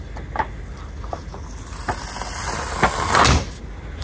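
Handling of a savings-challenge binder and its cash pages: a few soft taps, a building rustle, then one sharp clack about three and a half seconds in.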